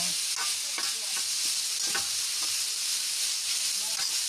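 Shredded papaya sizzling in a metal wok as a spatula stirs it, with a steady frying hiss and several sharp knocks and scrapes of the spatula against the pan, the loudest about two seconds in.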